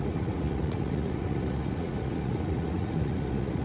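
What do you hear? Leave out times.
Freight train of autorack cars rolling past at a steady pace, a continuous low rumble with a few faint ticks on top.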